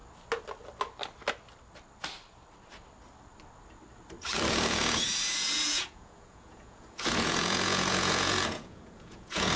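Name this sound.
power drill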